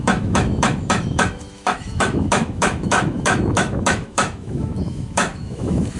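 A hammer driving a nail into a wooden reindeer cutout on a wooden porch rail. It taps rapidly, about three or four blows a second, pauses briefly about one and a half seconds in, then lands a couple of slower, spaced blows near the end.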